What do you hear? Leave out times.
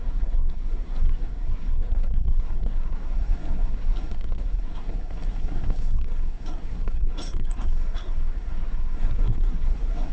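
Mercedes-Benz Unimog truck engine running while driving, heard inside the cab as a steady low rumble.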